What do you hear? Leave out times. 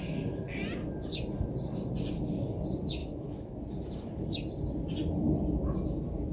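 Small birds chirping, many short sharp calls coming thick and fast, over a steady low background rumble.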